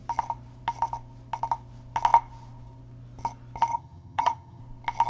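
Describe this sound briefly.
Carved wooden frog percussion instrument played with its wooden stick.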